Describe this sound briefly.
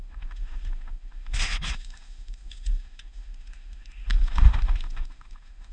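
Footsteps crunching on loose rocky ground, with wind rumbling on the microphone.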